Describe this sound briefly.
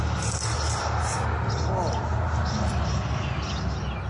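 Steady low hum of honeybees around an opened hive.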